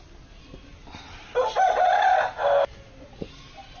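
A rooster crowing once, a single call of a bit over a second starting about one and a half seconds in, rising briefly and then held.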